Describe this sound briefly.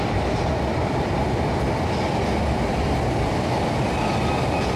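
SEPTA Broad Street Line subway train running into the station and braking to a stop, a loud steady rumble of wheels and cars.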